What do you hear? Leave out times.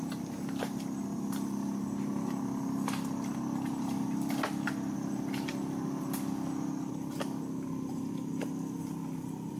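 Scattered clicks and rustles as crabs tangled in a net are handled over a plastic bucket.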